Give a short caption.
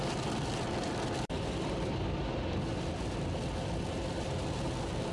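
Car driving on a wet, slushy highway in heavy snow, heard from inside the car: a loud, even rush of tyre spray and road noise.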